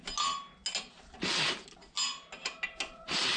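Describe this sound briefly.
Hand tool working on the steel driveshaft coupling of a tractor-mounted log-splitting cone.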